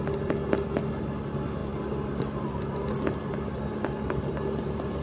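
Small motor scooter engine running steadily at cruising speed, a steady hum with wind and road noise and a few faint ticks.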